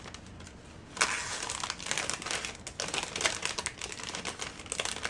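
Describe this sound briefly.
Thin clear plastic bags crinkling and rustling as muffins are slipped into them and the bags are handled.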